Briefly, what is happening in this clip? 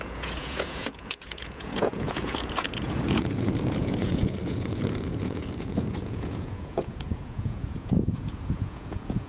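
Wheels of a hard-shell rolling suitcase running over pavement: a steady rumble broken by many sharp clicks and rattles.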